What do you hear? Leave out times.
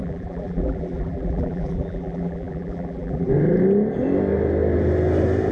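Bass boat's outboard motor running under way, with wind buffeting the microphone.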